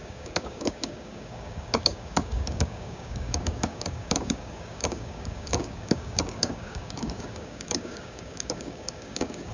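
Ceiling crank of a Winegard Sensar RV antenna being turned by hand to raise the antenna, giving a run of sharp, irregular clicks, about two or three a second, from the handle and its gear mechanism.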